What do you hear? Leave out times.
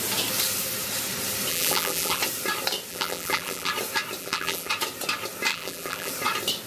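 A steady low kitchen rumble.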